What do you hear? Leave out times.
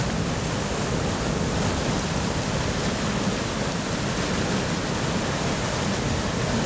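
Sea surf breaking and washing over shoreline rocks: a steady rushing hiss that swells a little in places but never stops.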